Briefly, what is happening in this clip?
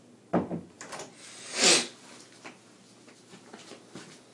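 A dull knock.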